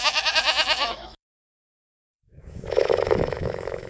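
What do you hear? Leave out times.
Two animal calls with a pause between them.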